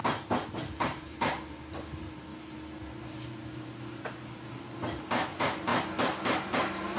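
Cleaver chopping on a wooden block: sharp knocks about three a second, in a run at the start and another from about halfway to near the end. A steady hum runs underneath.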